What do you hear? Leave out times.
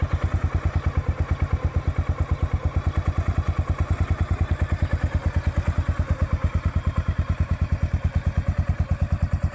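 1988 Honda XBR 500's single-cylinder 500 cc engine idling steadily right after start-up, with an even, regular beat of exhaust pulses.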